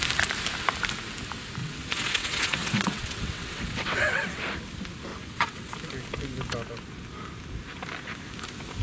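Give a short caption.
Water poured onto a hot rifle suppressor on an AK-74, sizzling and hissing as it boils off. The suppressor is still too hot to touch after firing.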